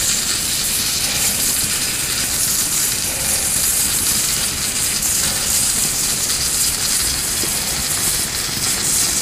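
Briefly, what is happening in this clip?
Can of polyurethane expanding foam hissing steadily as foam is sprayed into gaps.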